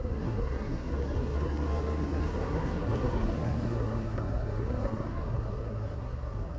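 Motorcycle engine running at a steady cruise under the rider, with heavy wind rush over the microphone. The engine hum holds even throughout and eases slightly near the end.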